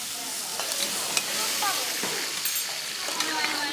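Pork pieces sizzling as they are stir-fried in a pan, with a few light clicks of a utensil stirring against the pan; the meat is browning.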